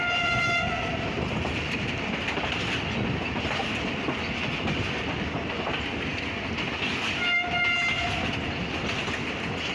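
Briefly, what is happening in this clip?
Passenger coach wheels rolling and clicking over rail joints, heard from the open coach door. The train's HGMU-30 diesel locomotive sounds three short horn blasts.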